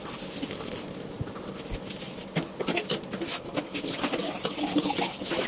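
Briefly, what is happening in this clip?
Eggplant skins charring directly over open gas-burner flames, crackling and popping in small irregular clicks over a steady hiss.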